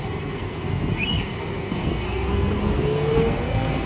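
Sumitomo hydraulic excavator's diesel engine running steadily as the machine works, with a thin tone that slowly rises in pitch through the second half. A short high chirp comes about a second in.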